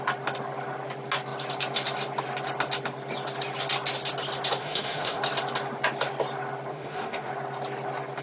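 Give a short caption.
Cardboard jigsaw puzzle pieces being picked up and set down by hand on a tabletop: light, irregular clicks and taps.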